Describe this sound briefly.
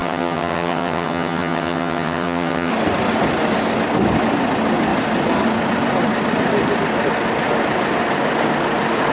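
Steady idling of a vehicle engine mixed with the indistinct voices of people standing around.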